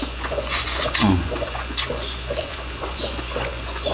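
Close-up eating sounds of a seafood boil eaten by hand: wet chewing, lip-smacking and sucking at shellfish, loudest about a second in, followed by a short falling hum.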